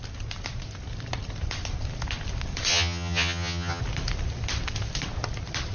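Campfire of burning logs crackling, with irregular sharp pops over a low rumble.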